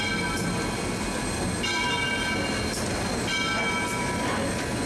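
Southern Railway 630, a 2-8-0 steam locomotive, running slowly, heard from the cab, with a high metallic ringing that comes back about every second and a half to two seconds over the steady running noise.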